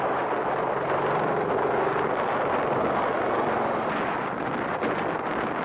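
V-22 Osprey tiltrotor in flight: a steady, loud rushing noise from its proprotors and engines, with a low hum beneath.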